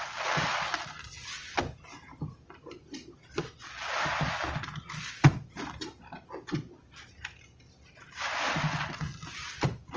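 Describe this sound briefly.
A sudsy sponge loaded with creamy pine-cleaner foam is squeezed and released by hand.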